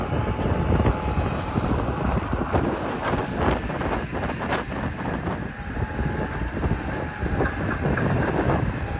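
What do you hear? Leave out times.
Hitachi EX300 hydraulic excavator's diesel engine running under load as it digs, with a steady, slightly wavering high whine over the deep rumble and repeated clanks and scrapes of the bucket in the soil.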